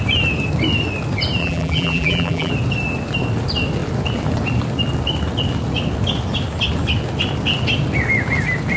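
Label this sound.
birds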